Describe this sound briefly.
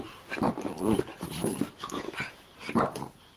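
A small white dog growling playfully in short repeated bursts while it plays. A high-pitched squeal opens the sequence.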